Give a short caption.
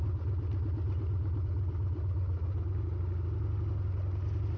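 Harley-Davidson Sportster XL1200C's air-cooled 1200 cc V-twin running steadily and loudly through a short open exhaust pipe while the bike is ridden.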